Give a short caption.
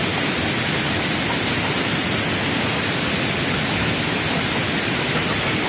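Steady hiss of outdoor background noise.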